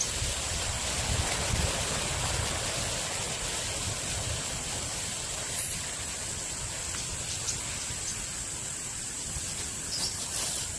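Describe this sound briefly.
Outdoor field ambience: a steady hiss with a constant high insect drone and a few brief high chirps, ending in a low thump.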